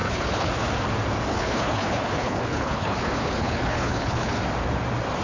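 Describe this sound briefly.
Steady wind and water noise at the shoreline, with wind buffeting the microphone and a faint low steady hum underneath.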